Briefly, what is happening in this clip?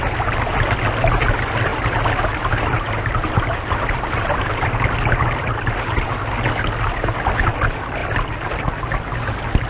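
Shallow rocky stream running and babbling, with a steady low hum underneath.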